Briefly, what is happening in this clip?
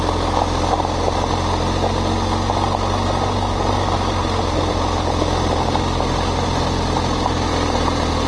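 BMW R1250 GS Adventure's boxer-twin engine running at an even pitch while riding, under a steady rush of tyre and wind noise.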